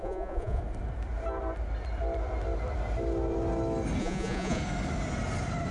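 Norfolk Southern freight locomotive's air horn blowing several blasts for a grade crossing, the last one longer and ending about four seconds in. Then the lead locomotives pass close by with a loud rumble of engines and wheels on the rails.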